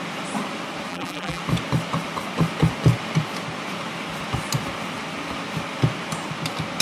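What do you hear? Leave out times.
Wire balloon whisk beating a thin flour batter in a plastic bowl: irregular clicking and dull tapping as the wires knock against the bowl, in several bunches with short pauses between.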